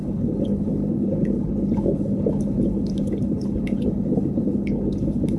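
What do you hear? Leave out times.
Steady low hum and rumble of aquarium machinery, with one constant droning tone and scattered faint ticks.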